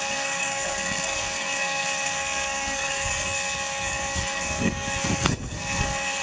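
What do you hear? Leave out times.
Battery-powered electric blower fan on the chimney of a miniature steam locomotive, running with a steady whine to draw the fire while steam is raised.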